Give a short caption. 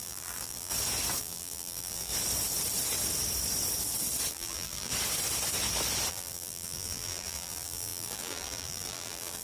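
Water sprinkling from a watering can's rose onto soil and seedlings.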